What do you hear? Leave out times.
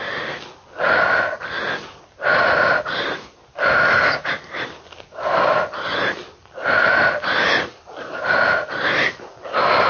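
A woman breathing hard under exertion during a set of seated knee tucks on a bench.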